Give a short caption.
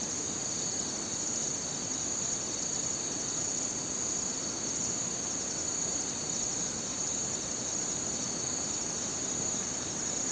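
Steady, high-pitched insect chorus, a continuous shrill trill.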